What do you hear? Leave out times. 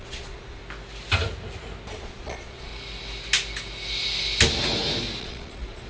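Portable camping gas stove being lit. A pan is knocked down on it.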